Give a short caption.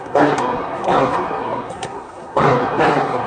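Firecrackers going off outside, heard from indoors.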